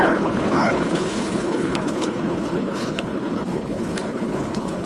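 Steady rushing of air blown into a charcoal forge fire, with the coals crackling and popping as sparks fly. A domestic fowl calls briefly in the first second.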